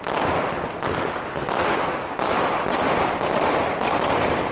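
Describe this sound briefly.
Consumer firework batteries (cakes) firing: a rapid series of shots and bursts, each with an echoing tail.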